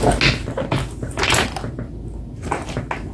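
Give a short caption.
A person's voice in short, quiet spoken bursts with pauses between them.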